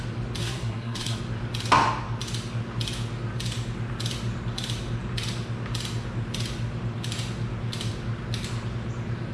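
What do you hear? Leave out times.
A ratchet wrench clicks in steady strokes as the head nuts on a Farmall Super C engine are tightened down after a head gasket replacement.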